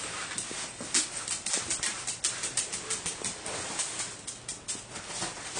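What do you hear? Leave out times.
A small Havanese dog tugging a quilted comforter off a bed.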